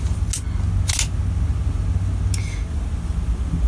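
Ozark Trail folding knife's D2 steel blade being flicked open and shut on its ball-bearing pivot: three sharp clicks in the first second or so as the blade snaps into place, then a fainter short rasp about two and a half seconds in.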